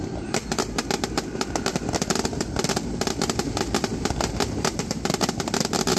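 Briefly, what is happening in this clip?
Aerial fireworks display.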